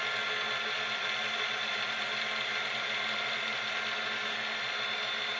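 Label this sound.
sewing machine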